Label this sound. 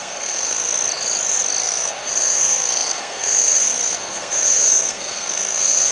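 insect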